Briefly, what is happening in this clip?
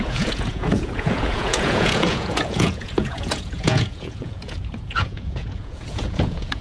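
Wind buffeting the microphone over the rumble and wash of a boat at sea.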